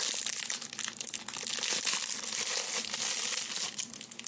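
Clear plastic wrapper crinkling and crackling as a panda squishy is handled inside it, a dense run of small crackles that is loudest about two seconds in and thins out near the end.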